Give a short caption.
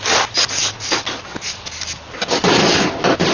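Irregular handling noises from working on a zero-turn mower's body panels.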